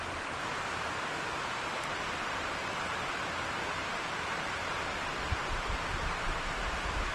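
Steady outdoor rushing hiss, with wind buffeting the microphone in low rumbles from about halfway through.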